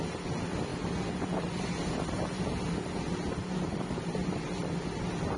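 Wind buffeting the microphone on a cargo ship's open deck at sea, over a steady low drone from the ship and the rush of water along the hull.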